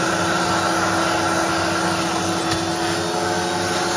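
Ultra Steam carpet and upholstery cleaning machine running: a steady drone of its vacuum motors with a steady whine, while the cleaning wand is worked over a car floor mat.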